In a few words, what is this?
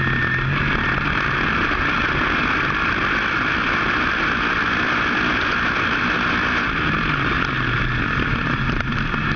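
race car engine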